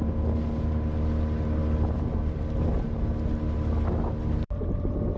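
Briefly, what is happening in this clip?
Boat motor running steadily, with wind buffeting the microphone and water splashing against the hull.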